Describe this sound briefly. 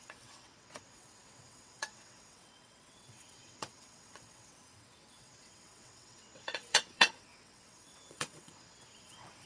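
Utensils clinking and knocking against cookware now and then.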